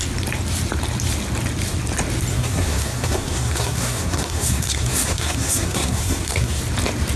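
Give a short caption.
A German Shepherd licking and smacking peanut butter off a spoon.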